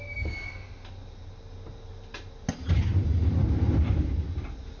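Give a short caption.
Seibu 2000 series electric train heard from aboard while running: a steady low rumble with a faint steady tone.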